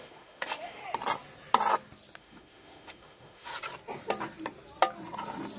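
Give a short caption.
A spoon stirring almonds into thick milk in an aluminium pot, scraping the bottom with irregular clicks and knocks against the metal sides.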